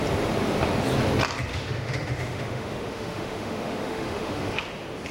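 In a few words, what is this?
room noise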